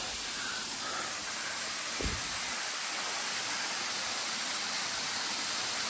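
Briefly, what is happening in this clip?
Waterfall rushing steadily, a constant hiss of falling water.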